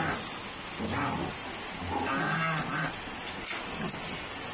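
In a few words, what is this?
dog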